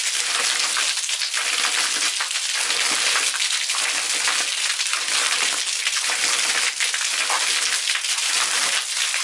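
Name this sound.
water jet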